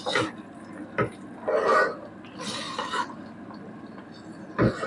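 Wooden spoon stirring and scraping thick, sticky jujube achar against a stainless steel pot: several separate scraping strokes, with a couple of short knocks of the spoon on the pot.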